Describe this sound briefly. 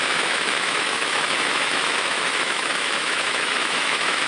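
Heavy rain pouring down onto a wet paved road and roadside trees, a loud, steady hiss.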